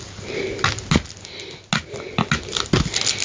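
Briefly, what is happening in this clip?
Fingers picking at the cellophane shrink-wrap on a sealed plastic CD jewel case, trying to get it open: a few sharp clicks and faint crinkling of plastic.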